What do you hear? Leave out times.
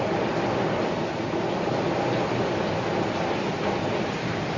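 Steady rain falling, an even hiss of drops with no let-up.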